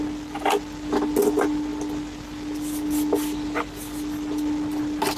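A few light clicks and knocks as a cast plaster tile is handled and set on a wooden tabletop, over a faint steady hum.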